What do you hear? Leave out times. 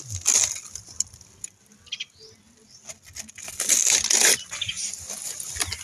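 Dry pumpkin leaves and straw mulch rustling and crackling in several short bursts as a gloved hand pushes through them.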